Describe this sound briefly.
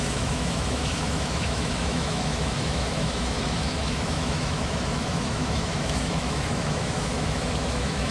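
Chicken wings frying in oil in a stainless steel wok, a steady sizzle over a constant low mechanical drone.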